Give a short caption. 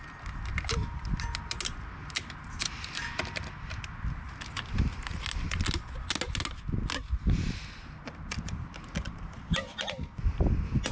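Clear tape being pulled off a handheld dispenser roll and wrapped around a trailer tongue over a side marker light.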